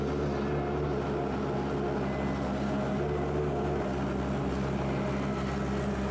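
Hyundai Robex wheeled excavator's diesel engine running steadily under load while its hydraulic arm digs and curls a bucket of soil.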